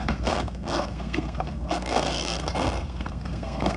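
A plastic blister-pack toy package with a cardboard back being handled and rubbed against a wooden table: rustling, scraping plastic with a sharp click a fraction of a second in and a longer rasp about halfway through.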